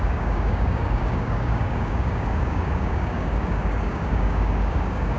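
Steady, unchanging running noise of a four-car Gwangju Metro Line 1 electric train moving near the station at a distance, a low rumble under an even hiss.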